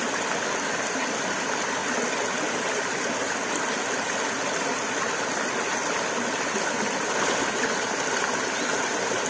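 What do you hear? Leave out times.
A stream flowing over rocks: a steady rushing of water.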